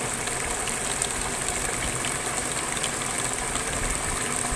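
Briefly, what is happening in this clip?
Water trickling and splashing steadily from the outlet pipes of hydroponic lettuce trays into a drainage gutter.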